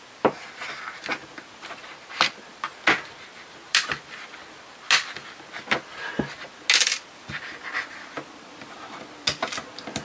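Small screws and hand tools being handled at a workbench: irregular light clicks and taps of small metal parts against a plastic parts organizer and the tabletop, starting about half a second in.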